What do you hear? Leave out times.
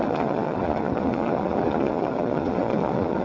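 Open water of the Zanskar River rushing steadily past the edge of the ice.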